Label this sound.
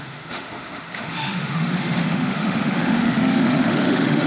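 truck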